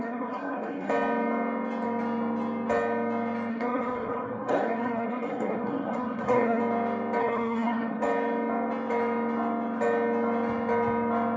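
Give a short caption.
Peal of six church bells ringing together, their strokes coming again and again in a steady repeating cycle over a layered, lingering hum.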